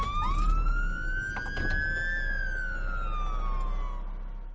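A siren wailing, two overlapping tones rising together for about two seconds and then falling slowly, over a low rumble. It fades out near the end.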